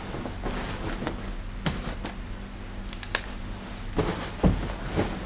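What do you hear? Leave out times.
Bedsheets rustling and soft knocks as a person shifts about in bed.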